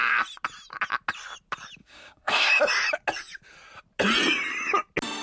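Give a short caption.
A person's voice making rasping, cough-like growls in several short bursts, with a few sharp clicks in the gaps between them.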